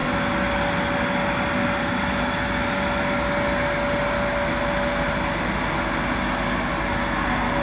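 Electric pool vacuum for fry ponds running steadily, its motor giving a constant whine over an even rushing hum as it sucks water, mud and sand off the tank bottom.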